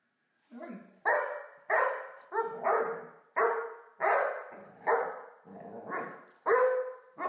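Great Dane puppy barking in a quick run of about a dozen sharp barks, starting a little over half a second in.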